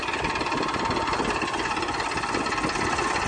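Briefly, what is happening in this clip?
Diesel tractor engine running steadily.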